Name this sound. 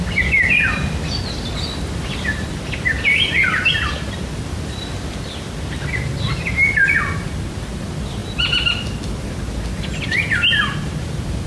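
songbird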